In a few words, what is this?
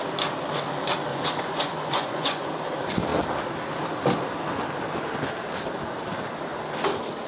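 pepper grinder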